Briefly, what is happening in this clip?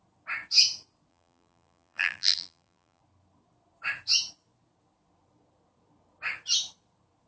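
Pet grey cockatiel calling: two loud rising whistles.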